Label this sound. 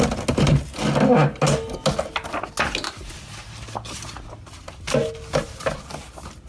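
desk handling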